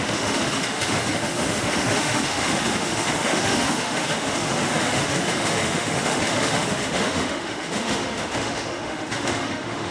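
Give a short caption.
Hankyu electric train passing close by over station pointwork: wheels clatter over the switches and rail joints.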